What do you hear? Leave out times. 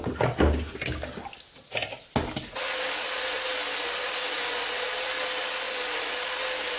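A brush scrubbing a wet steel knife blade.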